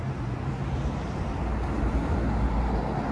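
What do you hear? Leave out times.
A car driving past on the road.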